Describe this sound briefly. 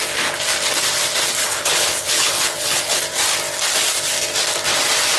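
Clear plastic bag crinkling and rustling as it is pulled off a garment and handled, a busy run of crackles with a few sharper ones.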